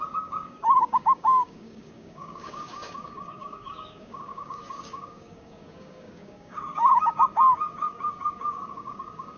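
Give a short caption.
Zebra doves (perkutut) cooing, phrase after phrase: fast rolling strings of short notes alternate with louder, falling coo notes, with short pauses between the phrases.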